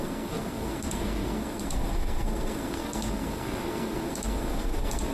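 Computer mouse button clicking: about six short, sharp clicks at irregular intervals, several heard as a quick double press-and-release, over a faint low hum.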